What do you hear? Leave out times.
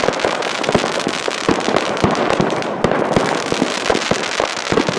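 Fireworks: rockets and aerial shells banging in quick, irregular succession.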